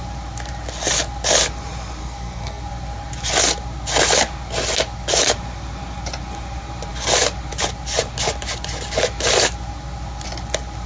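Palette knife scraping black gesso across a plastic stencil on a small stretched canvas, in a series of short, irregular scraping strokes.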